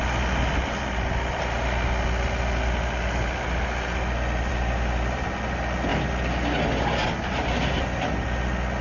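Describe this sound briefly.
John Deere 320 skid steer loader's turbo-diesel engine running steadily while the machine drives, turns and raises its bucket.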